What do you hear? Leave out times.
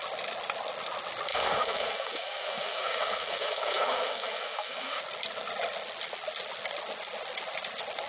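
Underwater ambience picked up by a submerged camera in seawater: a steady muffled hiss with scattered sharp clicks and crackles, over a thin constant high tone.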